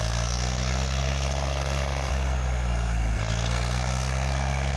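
Farm tractor's diesel engine running hard under load as it tries to pull a stuck, loaded trolley. The engine note strengthens about half a second in and again near the middle, easing in between.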